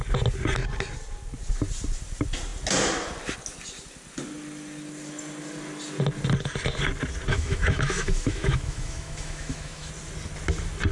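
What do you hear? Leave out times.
Handheld camera rubbing and knocking as it is carried, with footsteps.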